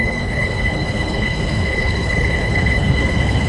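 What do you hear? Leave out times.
Rhaetian Railway narrow-gauge Bernina Express train, hauled by an Allegra electric multiple unit, rolling past with a steady rumble of wheels on rails.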